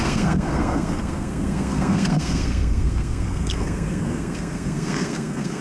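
Wind buffeting the microphone, a low rumble that drops away sharply near the end. A few light knocks, the loudest about two and a half seconds in.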